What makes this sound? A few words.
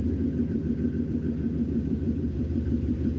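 truck exhaust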